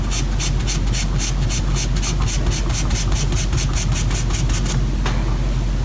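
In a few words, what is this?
pencil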